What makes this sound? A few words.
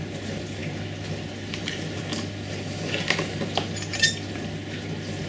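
handling noise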